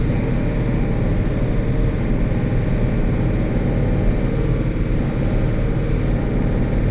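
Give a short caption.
A 2006 Isuzu LT133P bus's diesel engine running.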